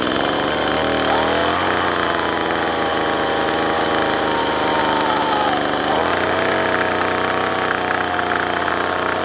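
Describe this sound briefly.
Stihl chainsaw cutting through a reclaimed barn-wood beam at steady throttle, the chain eased through without forcing.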